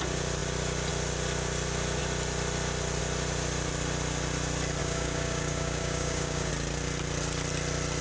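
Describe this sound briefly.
Honda GC single-cylinder four-stroke engine on a gas-powered hydraulic log splitter starting.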